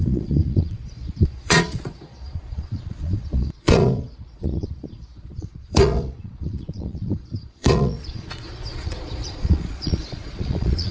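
Stainless steel sheet struck by hammer blows, four sharp clangs about two seconds apart, each ringing briefly, as the sheet is worked into a griddle.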